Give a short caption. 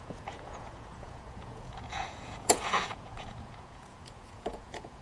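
Footsteps on an asphalt driveway and handling noise from a hand-held camera.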